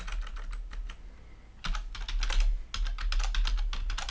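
Typing on a computer keyboard: quick runs of key clicks, with a pause of about a second after the first run.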